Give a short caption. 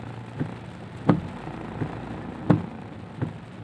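Car windscreen wipers sweeping a wet windscreen.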